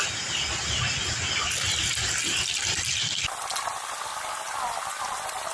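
Hands working damp rice bran in a plastic tub, giving a rough rustling, scrunching sound of moist grains being turned and squeezed. About three and a half seconds in, the sound drops abruptly to a faint hiss.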